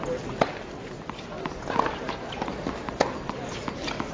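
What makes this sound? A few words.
tennis ball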